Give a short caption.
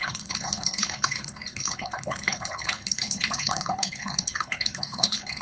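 A thin stream of cooking oil pouring from a dispensing machine's nozzle into a plastic cup, with an irregular patter of drips and small splashes. A low steady hum runs underneath.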